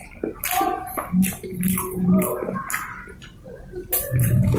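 Close-up chewing of a chicken cheeseburger: soft wet mouth smacks and clicks, a few a second, louder near the end.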